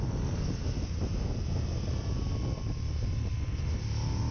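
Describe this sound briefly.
Aprilia Tuono motorcycle engine running hard under a riding-speed wind rush, its revs climbing and dropping through the gears and bends.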